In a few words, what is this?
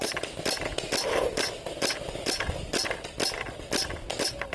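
paintball marker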